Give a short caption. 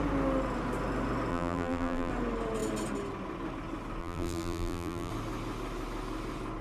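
Ford 550 backhoe's diesel engine running under load while the loader pulls at the building.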